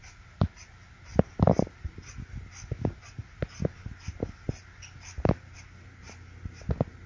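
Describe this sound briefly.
Scissors cutting through heavy fabric: irregular snips and clicks of the blades closing, with the rustle of the cloth being handled, over a low steady hum.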